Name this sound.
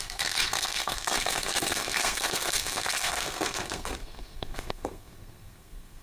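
card pack wrapper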